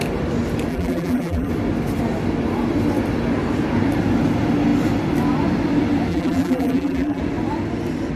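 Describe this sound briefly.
Israel Railways passenger train rolling slowly past close by along the platform.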